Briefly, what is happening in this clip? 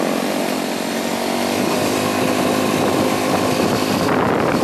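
Small motorcycle engine running while the bike is ridden.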